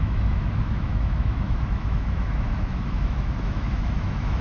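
Outdoor city ambience: a steady low rumble with no single distinct event.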